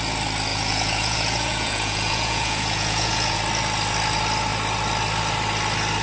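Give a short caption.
Kubota B2441 compact tractor's three-cylinder diesel engine running steadily under load as it drives a rotavator tilling the soil between sugarcane rows.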